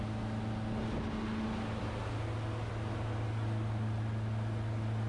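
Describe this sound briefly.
Boat's outboard motors running steadily at cruising speed, a constant engine hum over rushing water and hull noise.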